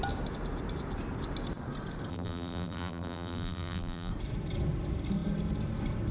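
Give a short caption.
A small hand tool scraping and tapping lightly on a glazed ceramic bowl, with scattered small clicks.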